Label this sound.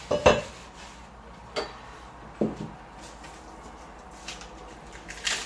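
dishes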